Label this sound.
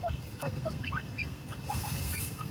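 francolin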